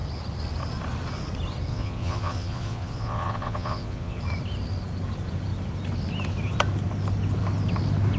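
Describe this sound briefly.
Birds chirping and calling on and off over a steady low hum.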